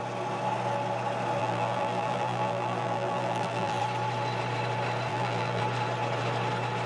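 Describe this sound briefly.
Metal lathe running steadily, its motor and gearing humming.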